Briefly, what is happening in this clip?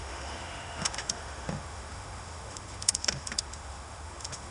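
Rope access hardware, carabiners and descender, clicking and clinking a few times.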